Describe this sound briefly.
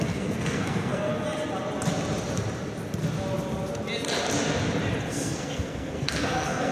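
Futsal ball being kicked and bouncing on a wooden sports-hall floor, with players' indistinct shouts and calls carrying through the hall at several points.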